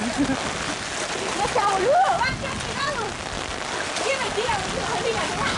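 Steady heavy rain with splashing water, starting abruptly just after the start, with voices calling in the background.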